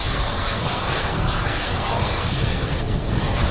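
Falcon 9 first-stage Merlin engines running at full power in ascent, heard as a steady, even rushing noise with no distinct tones.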